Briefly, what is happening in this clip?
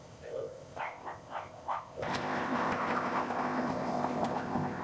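A dog barking repeatedly in short, uneven runs of barks.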